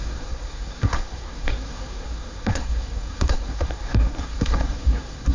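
Irregular clicks of a computer keyboard and mouse, spaced out at no steady rhythm.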